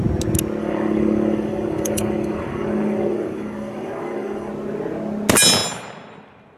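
A single shot from a .44 Pietta 1858 Sheriff black powder cap-and-ball revolver about five seconds in, its report dying away over half a second. Before it, a few light clicks over a steady low engine-like hum.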